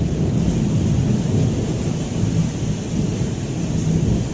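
Thunder cracks and rumbles loudly right at the start, then rolls on low and unsteady under the steady hiss of heavy rain.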